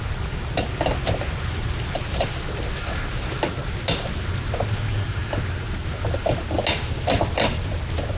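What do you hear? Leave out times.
Irregular small metallic clicks and taps of hand tools and flush-bolt hardware being worked at the edge of a narrow stile door.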